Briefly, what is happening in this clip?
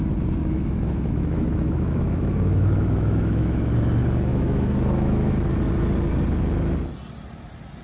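Ducati Multistrada 1200S's L-twin engine running under way, its pitch climbing several times as the bike accelerates.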